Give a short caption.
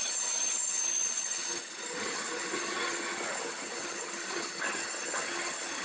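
Loaded coal hopper cars rolling past, their steel wheels screeching loudly in several high, shifting squealing tones, with scattered clanks and clatter from the wheels on the rails.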